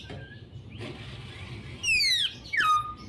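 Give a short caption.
A caged raja perling (Sulawesi myna) singing vigorously.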